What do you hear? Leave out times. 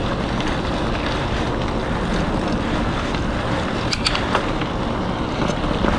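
Riding along a dirt trail: steady wind buffeting the microphone, with rattling and a few sharp knocks over rough ground.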